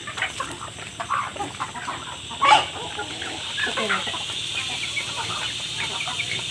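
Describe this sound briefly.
A flock of chickens clucking as they gather for feed.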